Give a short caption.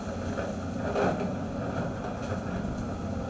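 Volvo crawler excavator's diesel engine running steadily as the machine pushes into trees.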